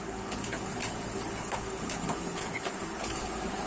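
Scattered small clicks and taps of a handheld action camera being handled and its buttons pressed, over a steady low hum.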